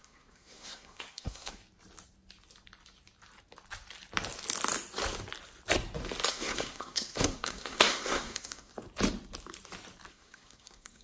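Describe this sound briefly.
Glossy slime mixed with small beads being stretched, folded and squeezed by hand, giving irregular bursts of sticky clicking and crinkling with short quiet pauses between handfuls.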